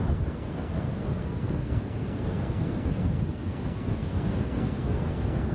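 Wind buffeting the microphone: a loud, low rushing noise that gusts up and down.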